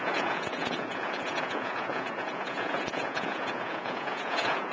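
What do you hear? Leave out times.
Fireworks going off all around without a break.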